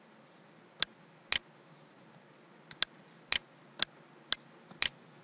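Sharp clicks from operating a computer: a pair about a second in, then a run of about six at roughly two a second.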